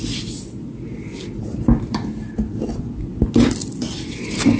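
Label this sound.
brush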